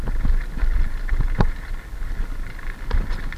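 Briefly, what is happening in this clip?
Mountain bike rolling fast down a gravel track.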